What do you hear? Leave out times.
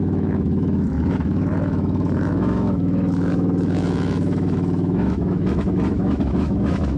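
Can-Am Renegade XMR 1000 ATV's V-twin engine, fitted with a megaphone exhaust, running hard and steady, with the revs rising and falling several times. Scattered knocks and clatter sound over it.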